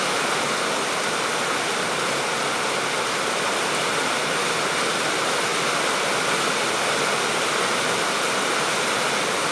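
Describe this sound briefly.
Steady rain falling on clay-tiled roofs and trees: an even, unbroken hiss.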